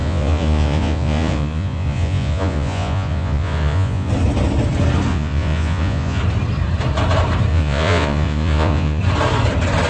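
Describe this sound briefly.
Freight train passing: a steady low rumble.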